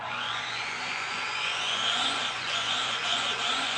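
Feiyue FY-10 RC monster truck's electric motor and drivetrain whining under throttle with the wheels spinning free off the ground. The whine starts suddenly, climbs in pitch for about two seconds, then rises and falls as the throttle is worked.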